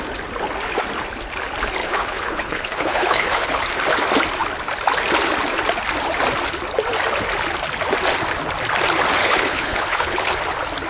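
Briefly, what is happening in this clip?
River water flowing fast along a flooded street, a steady rush of running water that surges unevenly.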